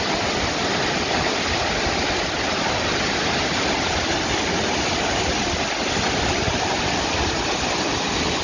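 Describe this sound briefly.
Steady rush of a waterfall about 50 m high plunging into its pool.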